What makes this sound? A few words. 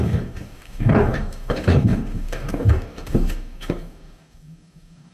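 footsteps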